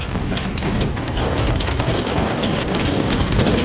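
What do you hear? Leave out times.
Strong wind rushing across the microphone, a dense steady roar broken by many short buffets.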